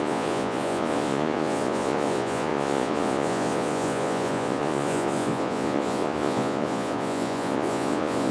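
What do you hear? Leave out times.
Cloth rag rubbing wood stain into bare pine in repeated wiping strokes, over a steady rushing noise.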